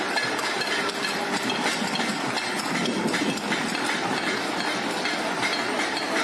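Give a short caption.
Crowd on balconies clapping and banging steel plates and utensils, a dense, unbroken din of claps and metallic clangs.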